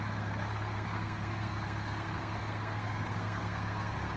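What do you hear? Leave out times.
A fire engine's diesel engine idling steadily.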